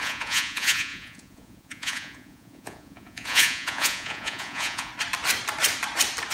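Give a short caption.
Plastic candy wrappers crinkling and rustling as a small dog noses and paws through a bowl of wrapped candy. The sound is faint.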